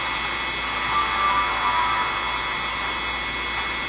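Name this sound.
mains hum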